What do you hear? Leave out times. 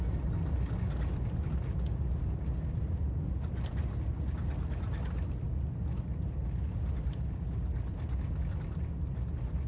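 Cabin noise of an Airbus A350-900 on its landing roll: a loud, steady low rumble of engines and wheels on the runway, with some rattling.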